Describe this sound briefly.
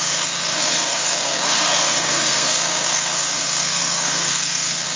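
Steam pressure washer spraying, a loud steady hiss over the machine's low running hum.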